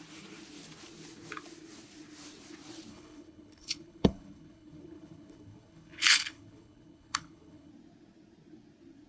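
Soft rustling of a cloth towel rubbed over a small vinyl toy figure, then a sharp knock about halfway through, a short scuff and a few lighter taps as the toy figures are handled and set down on carpet.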